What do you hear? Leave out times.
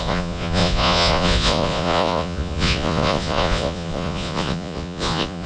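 Footsteps crunching on dry gravelly ground, with irregular clicks and scuffs.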